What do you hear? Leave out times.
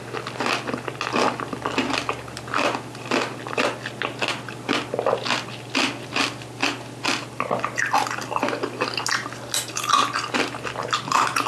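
Close-miked eating of sugar-glazed mandarin tanghulu: the hard candy shell cracks in many sharp crunches between bites and chewing of the juicy segments.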